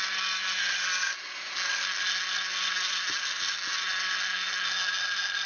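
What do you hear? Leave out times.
Carbide burr in a Foredom flexible-shaft rotary tool cutting into a cast-aluminium two-stroke engine case.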